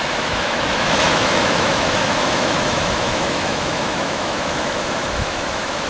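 Steady rushing noise of shallow water moving over sand, swelling for a couple of seconds about a second in, with a few soft low thumps.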